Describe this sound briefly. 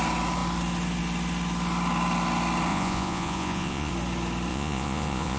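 Diesel engines of two farm tractors, an Eicher and a Sonalika DI-745, running under heavy load as one tows the other, which is bogged in mud.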